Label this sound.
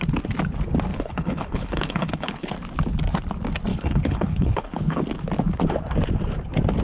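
horse hooves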